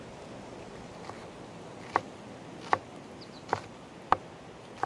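Knife cutting onion on a cutting board: sharp single chops, a faint one about a second in, then five more at a steady pace of about one every three quarters of a second, over a steady hiss.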